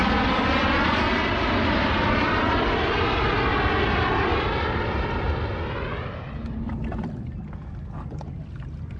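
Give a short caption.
Fighter jet flying low overhead.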